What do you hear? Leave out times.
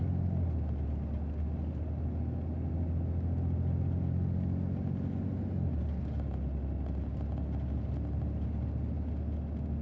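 The Caterpillar C13 ACERT diesel engine of a 2006 MCI D4500CL coach, heard from on board while the bus is driving.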